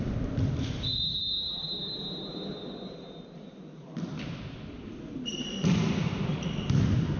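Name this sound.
whistle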